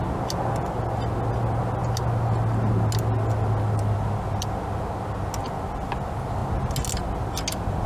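Scattered sharp metallic clicks from a long socket extension and 10 mm deep socket working an EGR valve bolt on a Chevy Tahoe engine, over a steady low hum.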